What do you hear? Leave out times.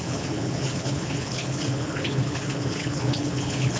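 Sliced beef and water simmering in a covered stainless wok on a gas burner: steady bubbling with small pops.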